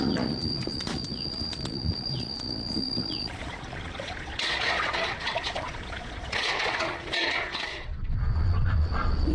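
Water splashing in two short bursts, about a second each, after a steady high-pitched whine stops about a third of the way in. Near the end a low rumble sets in and the high whine returns.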